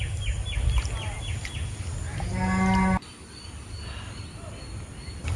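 A cow moos once about two seconds in, a single call just under a second long that cuts off abruptly. Before it, small birds chirp in quick high runs, over a steady low rumble.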